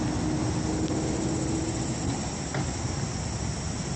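A car door being opened on a 2016 Chevy Malibu: one sharp latch click about three-quarters of the way through. Behind it, a steady high insect drone and a low steady hum that stops a little past halfway.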